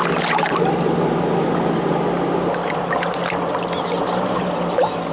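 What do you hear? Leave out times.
A hooked fish splashing and thrashing at the water's surface beside the boat.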